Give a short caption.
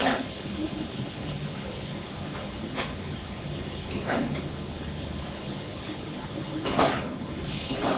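Vegetables sizzling in a steel kadai, with metal tongs clicking and scraping against the pan as they are stir-fried.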